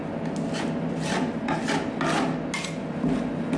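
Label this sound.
spatula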